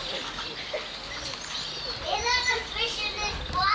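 Children's voices talking and calling out indistinctly, clearer and louder from a little past halfway.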